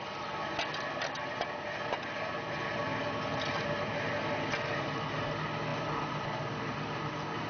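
A machine running with a steady hum of several pitches, broken by a few short sharp clicks of a shovel striking the furnace's metal base and the ground as burning material is raked out.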